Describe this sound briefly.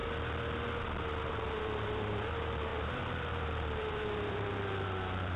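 Honda CBR250RR's 250 cc inline-four engine running hard at high revs on a race track, heard from the bike itself over heavy wind rush on the microphone.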